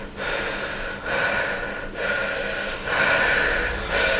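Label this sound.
breathing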